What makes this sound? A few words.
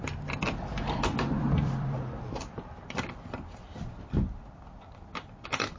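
fog lamp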